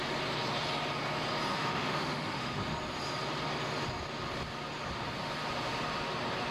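Diesel-electric freight locomotives running steadily under load, with a constant low engine hum over wheel and rail noise, heard close from the lead unit.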